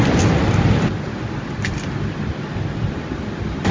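Low outdoor background rumble that drops to a quieter hum about a second in, with two short clicks just before the middle.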